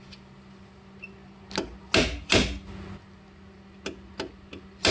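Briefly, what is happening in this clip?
Mallet blows on the flat end of a drill bit used as a punch, tapping out a brake pad retaining pin from a six-piston Brembo front caliper. About twenty sharp strikes come in irregular clusters.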